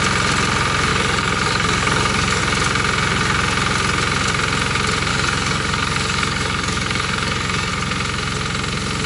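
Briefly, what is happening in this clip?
Walk-behind mini tiller engine running steadily while driving a paddy reaper attachment through standing rice.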